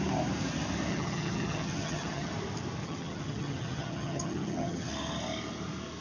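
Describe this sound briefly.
A steady, low engine-like drone that slowly fades.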